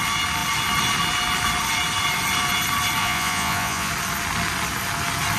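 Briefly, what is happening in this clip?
Steam locomotive's whistle sounding in a long held blast over steady running noise.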